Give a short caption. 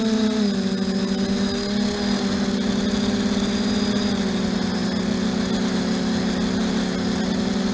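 RC aircraft's motors and propellers running steadily, heard through the onboard camera.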